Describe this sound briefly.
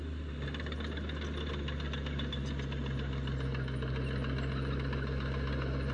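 Small crawler bulldozer's diesel engine running steadily under load as the dozer pushes soil. The engine note dips and recovers briefly a few times.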